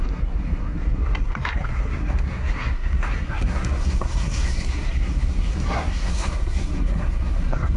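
Wind buffeting the microphone from a moving vehicle: a steady low rumble, with scattered light rattles and knocks from the ride over a rough road.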